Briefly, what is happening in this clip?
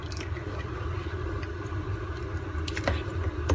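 A metal ladle stirring and scooping in a steel pot of soupy binignit, with liquid running off the ladle, soft clicks and clinks, and a few sharper knocks of the ladle against the pot, over a steady low hum.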